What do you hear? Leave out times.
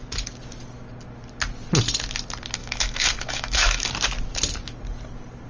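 A foil trading-card pack crinkled and torn open by hand.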